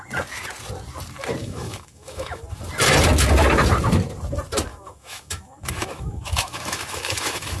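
A nesting duck's sounds, mixed with rustling of the straw and paper lining of a woven bamboo nest basket as a hand reaches among the eggs. The loudest part is a harsh, noisy burst about two and a half seconds in that lasts a little over a second.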